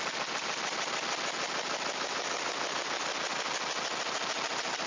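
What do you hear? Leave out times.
Fiber laser engraver ablating a steel sledgehammer head: a steady, rapid crackling buzz as the laser pulses hit the metal.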